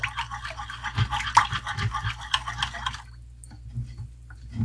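Metal spoon stirring warm liquid briskly in a bowl, scraping and clinking rapidly against the bowl's sides as it mixes gelatin into raspberry Jell-O. The fast stirring stops about three seconds in, leaving a few faint clinks.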